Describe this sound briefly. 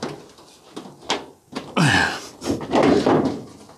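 Knocks and thunks from a condenser dryer's sheet-metal cabinet as it is tipped over and shifted by hand.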